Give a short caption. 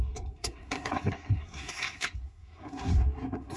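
Close-up scratching and rustling of paper being handled, with a few dull bumps against the microphone.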